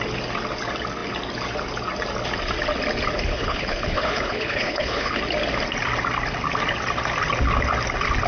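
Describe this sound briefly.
Small tabletop waterfall fountain running: water pouring in two thin streams from its bowls into a pebble-filled basin, a steady trickling splash.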